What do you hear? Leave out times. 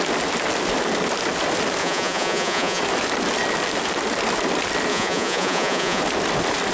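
Steady rain falling, with many small drops ticking through an even hiss.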